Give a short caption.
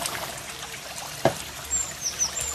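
Pot of rice and stock at a rolling boil, bubbling and sloshing as it is stirred with a wooden spoon.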